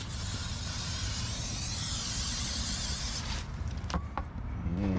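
Aerosol can of PAM cooking spray spraying into a skillet in one long, steady hiss of about three and a half seconds. Two sharp knocks follow about a second later.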